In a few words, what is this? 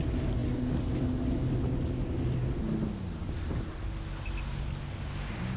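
personal watercraft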